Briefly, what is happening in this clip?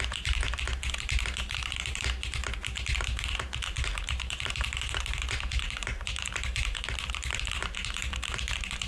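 Fast continuous typing on a Piggy60 60% custom mechanical keyboard with lubed and filmed SP Stars Meteor White switches and no foam, giving a clacky keystroke sound.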